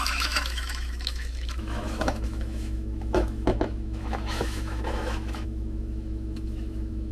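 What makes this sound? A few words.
water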